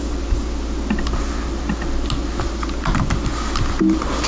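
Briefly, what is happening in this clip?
Computer keyboard typing: scattered light key clicks, irregular and fairly quiet, over a faint steady low hum.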